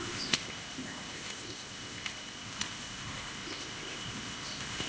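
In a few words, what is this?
bird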